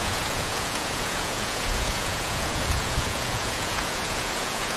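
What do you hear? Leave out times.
Steady heavy rain hissing, with thunder rumbling low several times.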